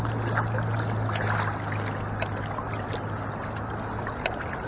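Shallow saltwater lapping and trickling around a wading angler's legs, with small scattered drips and splashes. A low steady hum runs underneath and fades out after about three seconds.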